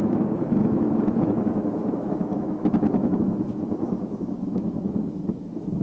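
Loud, steady low rumble of noise buffeting the camera microphone, with a short cluster of sharp clicks about two and a half seconds in.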